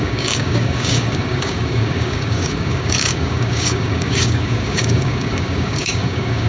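Kitchen scissors snipping through a raw fish's belly from the vent to gut it: a series of short, crisp snips at irregular intervals, the loudest one near the end.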